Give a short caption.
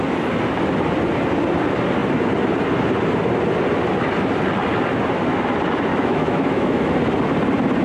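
Navy Seahawk (H-60) helicopter hovering close by as it lifts a slung cargo load: steady, loud rotor and turbine noise.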